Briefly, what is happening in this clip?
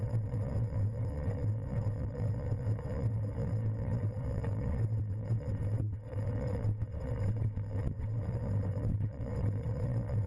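Steady, loud low rumble of wind and road vibration picked up by a handlebar-mounted GoPro Hero 2 in its housing on a moving bicycle.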